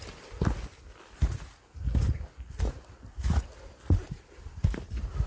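Footsteps of a hiker walking over stones and dry fallen leaves on a rocky forest trail, at a steady pace of about three steps every two seconds, each step a thud with a rustle of leaves.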